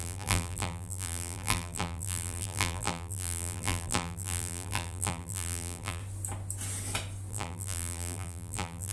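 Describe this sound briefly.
CPM 125V steel knife blade making cut after cut in an edge-retention test.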